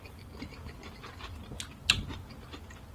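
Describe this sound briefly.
A person eating noodle soup.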